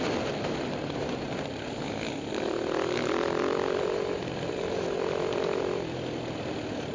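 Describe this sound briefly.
Husqvarna SM510R supermoto's single-cylinder four-stroke engine heard from on board under race load.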